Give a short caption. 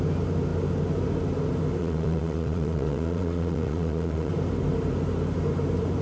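Steady in-flight cabin noise of a Boeing 717-200: the drone of its two rear-mounted Rolls-Royce BR715 turbofans and the airflow, with a steady low hum and a few steady tones.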